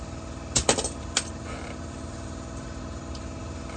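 Metal hand tools clinking a few times about a second in, over a steady engine-like hum.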